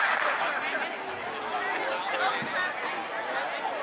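A single sharp bang right at the start, the starting gun for a 200 m sprint, over steady chatter from spectators in the stands.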